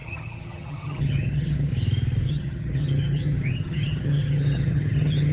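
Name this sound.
fish splash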